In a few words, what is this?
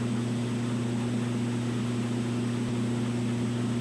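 parrot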